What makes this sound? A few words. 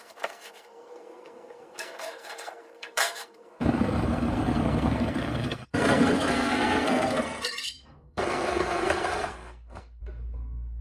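jigsaw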